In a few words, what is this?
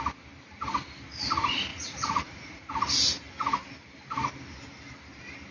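animal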